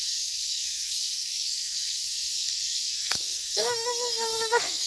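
Steady hiss of a small rocky mountain stream running. A click comes about three seconds in, and a short, steady pitched hum lasting about a second follows near the end.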